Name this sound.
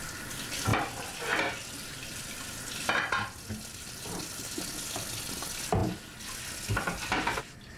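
water tap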